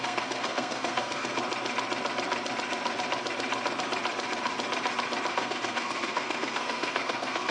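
Metal lathe running, turning the V-groove of a pulley blank, with a rapid, even ticking clatter.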